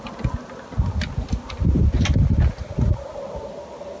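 Low, uneven rumbling on the microphone that comes and goes, with a few light clicks.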